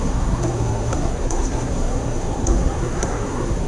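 Typing on a computer keyboard: a scattered run of light key clicks over a steady low background hum.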